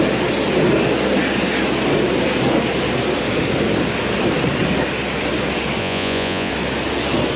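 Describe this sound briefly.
Pressure washer jet of water blasting against a tractor's steel wheel rim and tyre: a steady, loud hiss of spray spattering off the wheel.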